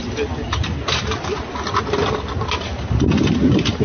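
Outdoor ambience of a pedestrian square: passers-by talking, with scattered short clicks in the first few seconds and a heavier low rumble near the end.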